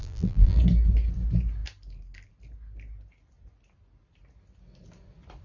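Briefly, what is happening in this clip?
Pomeranian crunching and chewing a duck cartilage-bone treat close to the microphone.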